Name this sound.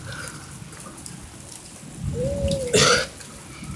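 breathing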